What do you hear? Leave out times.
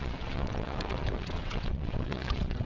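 Gusty wind buffeting the microphone, with choppy water lapping around a kayak.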